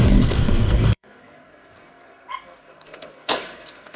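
Loud, steady rumbling noise as a truck with its loader crane boom raised drags down roadside power-line poles, cutting off abruptly about a second in. It is followed by quiet outdoor background with a sharp click, a few faint chirps and a short rising call near the end.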